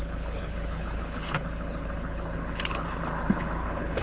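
Toyota Land Cruiser's 3.0-litre D-4D diesel engine idling, heard from inside the cabin as a steady hum, with a couple of faint light clicks.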